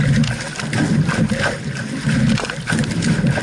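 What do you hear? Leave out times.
Double scull being rowed: water rushing and splashing along the hull, with wind rumbling on the microphone in repeated low pulses.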